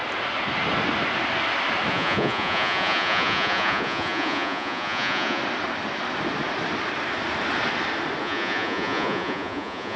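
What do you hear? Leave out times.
Airbus A320neo's Pratt & Whitney PW1100G geared turbofans making a steady rushing jet noise as the airliner rolls along the runway.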